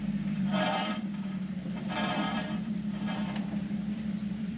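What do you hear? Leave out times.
Jeep engine running at low revs with a steady drone as it crawls slowly through a rock slot.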